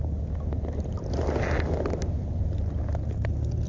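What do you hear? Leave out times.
Footsteps crunching on snow-covered ice and sharp handling clicks at a tip-up hole, over a steady low rumble on a body-worn camera's microphone.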